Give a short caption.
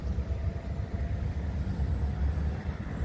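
Road vehicles passing on a highway over the steady running of an EMD SD40 diesel locomotive's engine.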